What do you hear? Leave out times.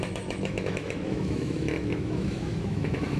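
A motorcycle engine running.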